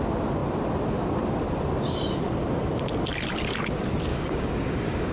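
Mountain stream water rushing steadily over rocks. A short cluster of sharp clicks comes about three seconds in.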